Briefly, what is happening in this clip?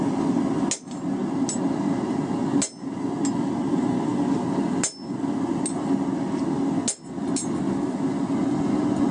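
Hand hammer striking a handled chisel held on a hot steel feather blank on the anvil.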